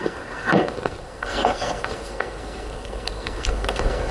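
A plastic bucket and its electrical cord handled on a wooden workbench: a couple of knocks about half a second in, then light rubbing and scattered small clicks.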